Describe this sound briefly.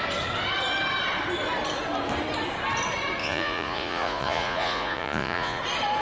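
A basketball game on a hardwood gym floor: the ball bounces in repeated knocks while voices from players and crowd call out, carrying in the large hall.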